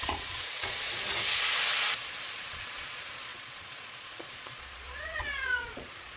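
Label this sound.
frying food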